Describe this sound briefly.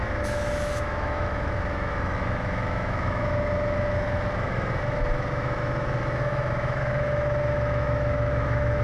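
Gravity-feed automotive paint spray gun spraying paint: a steady hiss of air and atomised paint with a steady whistle in it. The highest part of the hiss drops out briefly several times.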